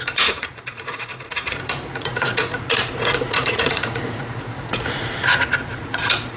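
Irregular light metallic clicks and taps as an Allen key turns and seats screws in a metal camera-cage plate, with small handling knocks of metal parts. The louder clicks come just after the start and about three seconds in.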